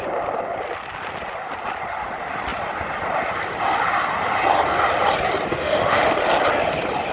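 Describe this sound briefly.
Boeing EA-18G Growler jets taking off, their twin General Electric F414 turbofan engines at takeoff power.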